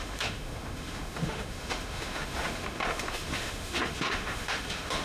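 Scattered footsteps and light knocks, the sharpest a few close together about three to four and a half seconds in, as people move about a podium.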